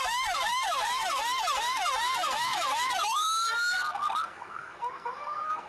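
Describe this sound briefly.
Emergency siren on the ambulance escort, very loud.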